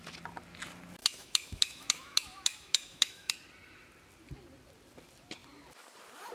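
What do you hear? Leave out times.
Metal tent pegs being hammered into hard ground.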